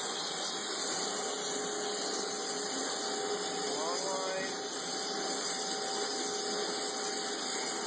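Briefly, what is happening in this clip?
Waterjet cutting machine running: a steady hiss and hum with two steady tones throughout.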